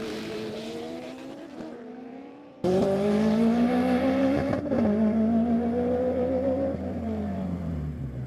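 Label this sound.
race car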